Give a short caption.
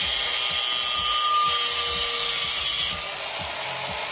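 Electric angle grinder running with a steady whine, its disc grinding the inside of a brake drum in four long passes, each adding a harsh high-pitched grinding hiss.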